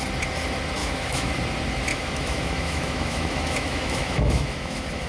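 Handling noise as the plastic oil filter cap is worked back into its housing by a gloved hand: a low rumble with faint small ticks, and one sharp knock about four seconds in.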